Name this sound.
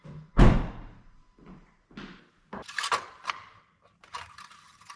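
thunk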